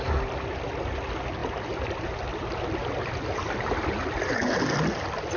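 Shallow stream water rippling and trickling over rocks around a moving kayak, with a louder splash about four and a half seconds in.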